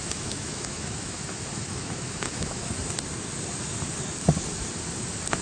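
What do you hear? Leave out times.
Wood campfire burning with a steady hiss and scattered sharp crackles and pops.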